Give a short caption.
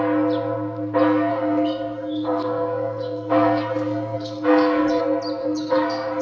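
The Lullusglocke, the 11th-century bronze bell in the Katharinenturm, is swinging and ringing.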